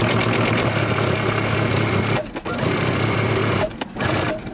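Electric sewing machine running, edge-stitching a pocket onto a dress: motor hum with rapid needle strokes. It stops briefly about halfway through and again near the end.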